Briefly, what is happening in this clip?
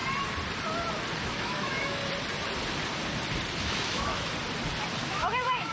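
Steady rush of falling and spraying water in a water-park splash pool.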